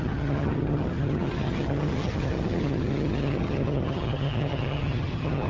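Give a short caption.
Wind buffeting the microphone of a moving bike ride through city streets: a steady, dense low rumble that never lets up.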